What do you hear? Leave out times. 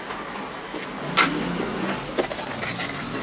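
Small workbench handling sounds.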